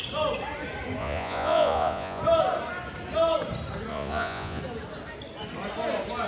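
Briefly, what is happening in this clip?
Basketball bouncing on a hardwood gym floor amid indistinct voices of players and spectators, echoing in a large gym.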